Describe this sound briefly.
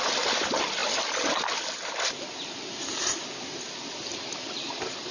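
Hands splashing and slapping hard in shallow stream water while grabbing for fish, with many sharp splashes.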